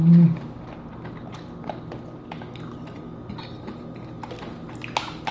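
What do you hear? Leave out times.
Close-miked eating sounds.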